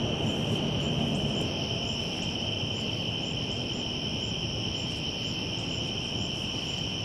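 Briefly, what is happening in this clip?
A steady chorus of insects.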